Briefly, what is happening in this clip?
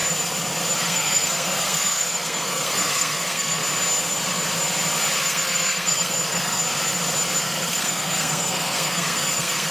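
Marine One VH-3D Sea King helicopter's turbines running steadily on the ground: a constant rushing noise with a steady high-pitched whine over it.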